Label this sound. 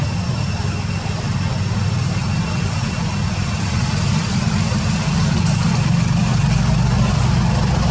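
vehicle engine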